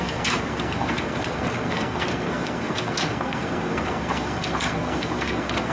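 Motorised treadmill running slowly with a steady hum, and a dog's claws ticking lightly on the moving belt as it walks, with a few sharper clicks, one about half a second in, one past the middle and one near the end.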